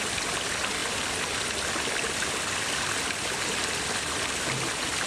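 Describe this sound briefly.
Several water jets from carved stone dragon-head spouts pouring and splashing steadily into a lily pond.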